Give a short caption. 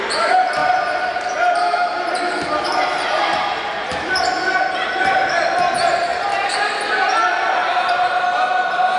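Live basketball game sound in a large echoing gym: people's voices calling out and chattering, with a basketball bouncing on the hardwood court.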